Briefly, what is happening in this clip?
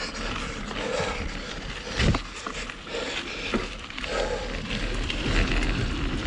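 Mountain bike riding along a dirt singletrack trail: wind rushing over the microphone, tyres rolling over dirt and leaves, and frequent clicks and rattles as the bike jolts over the uneven ground.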